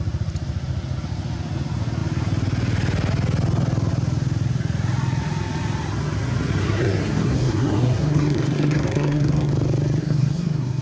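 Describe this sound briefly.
Steady hum of a motor vehicle engine running.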